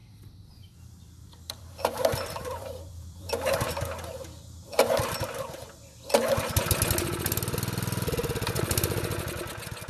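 Honda small engine on a pressure washer being pull-started with its recoil rope: three pulls, then it catches about six seconds in and runs for a few seconds, fading near the end. It is a test start running on gasoline poured into the carburetor throat.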